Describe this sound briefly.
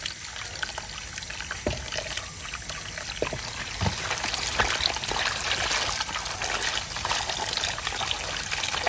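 A few knife taps on a wooden chopping board.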